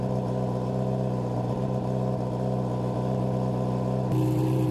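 Yamaha R6 inline-four sport-bike engine idling steadily, stepping up slightly in level and tone about four seconds in. With the engine running the battery reads only 11.7 volts, so the charging system is not charging, which the owner puts down to a failed stator.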